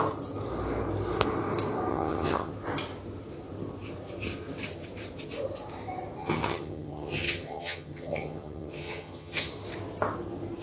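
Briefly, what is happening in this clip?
Small kitchen knife cutting ripe tomatoes held in the hand into thick chunks: faint, irregular snips and clicks as the blade goes through the skin, with pieces dropping into a plastic bowl.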